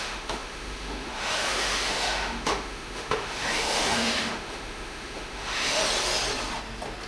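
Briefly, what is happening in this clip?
Cardboard box being slid, turned and tilted by hand on a tabletop.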